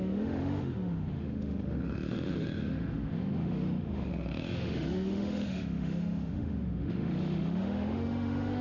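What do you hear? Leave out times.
A 4x4 race ATV's engine, heard from an onboard camera, revving up and dropping back again and again as the rider accelerates and backs off through the course.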